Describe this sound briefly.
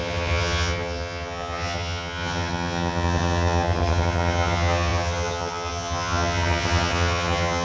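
Paramotor's backpack propeller engine droning overhead, its pitch sweeping up and down several times as it flies past and away.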